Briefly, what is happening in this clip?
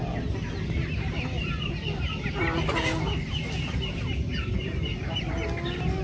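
A flock of chickens clucking and calling, with a continual run of short high cheeping calls and occasional lower clucks.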